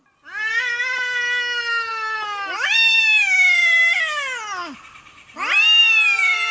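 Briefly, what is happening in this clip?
Two cats in a face-off yowling: three long, drawn-out wavering calls one after another, each dropping in pitch as it ends.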